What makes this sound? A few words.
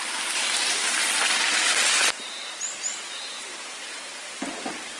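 wood chopping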